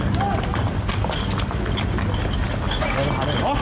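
A group of people running in the street, with scattered short sharp knocks or pops over a steady low rumble. Men shout loudly near the end.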